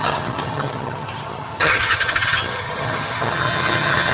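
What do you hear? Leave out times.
50 cc scooter engine being started.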